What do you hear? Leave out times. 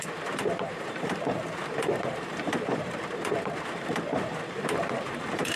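Rain falling during a thunderstorm.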